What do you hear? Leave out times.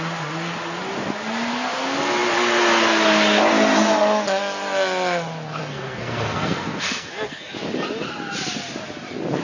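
Rally car engines revving hard on a stage, several cars one after another. The pitch climbs through each gear, drops sharply at the gearshifts and dips when the cars brake for corners.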